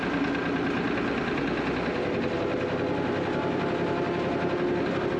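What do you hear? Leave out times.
Zetor 3011 tractor's three-cylinder diesel engine running steadily under way, heard from inside the cab.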